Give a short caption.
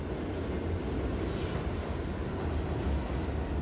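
New York City subway train running past on the far track: a loud, steady rumble of wheels on rail. After a brief break, an R160 subway train pulls in along the platform, its wheels squealing with a steady high ringing over the rumble.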